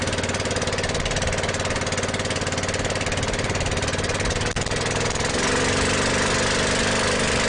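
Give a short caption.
Small 6.5 HP boat engine running steadily under load, pushing a wooden skiff along at speed.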